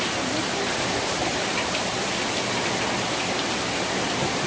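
Torrential hurricane rain pouring down in a steady hiss, with runoff streaming off a roof edge close by.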